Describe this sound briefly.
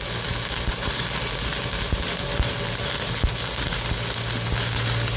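Electric arc welding on the thin sheet steel of a trailer fender with a small inverter welder: a steady crackling sizzle from the arc, with scattered sharper pops.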